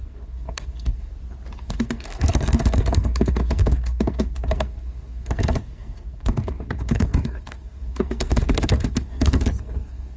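Typing on a computer keyboard: quick runs of key clicks with short pauses, sparse at first and busier from about two and a half seconds in.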